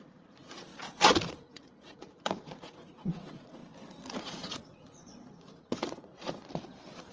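Rustling and scraping of hands-on garden work, with a loud scrape about a second in, a longer rustle around four seconds in, and scattered clicks and taps.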